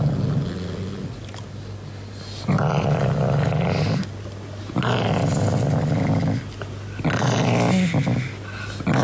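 A corgi growling with its teeth bared: a rough, low growl repeated in separate bouts every two to three seconds.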